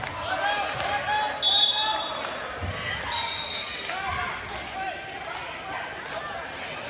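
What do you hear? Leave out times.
Basketball bouncing on a hardwood gym floor during a game, under steady crowd chatter and shouts that echo in a large hall.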